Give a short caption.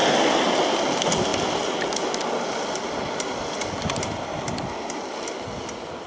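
Engineless gravity kart rolling downhill on asphalt: a steady rush of tyre noise with many small sharp clicks and rattles.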